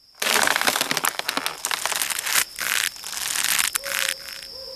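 Dense crunching and crackling, like something dry being crushed, for about two seconds, then a few shorter crunches, over a steady high cricket trill.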